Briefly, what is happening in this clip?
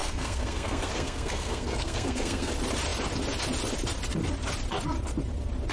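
Footsteps and scattered knocks on a wooden floor as a wooden chair is carried in and set down.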